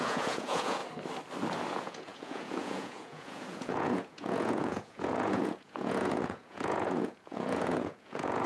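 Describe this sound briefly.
Therm-a-Rest NeoAir XLite air sleeping pads, the new NXT and the older model, crinkling as they are pressed again and again on a closed-cell foam roll mat over a Tyvek sheet.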